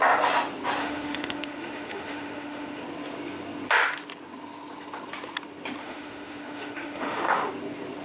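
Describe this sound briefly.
Puppies playing on a tiled floor, bumping bowls: scattered knocks and clatters.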